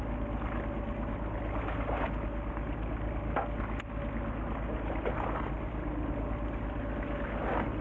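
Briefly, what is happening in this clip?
Fishing boat's engine running steadily under wind and water noise.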